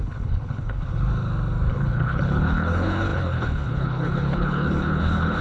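Yamaha Virago XV125's small air-cooled V-twin, with its exhaust silencer drilled out, pulling on the road. The engine note climbs, falls back sharply about three seconds in, then climbs again.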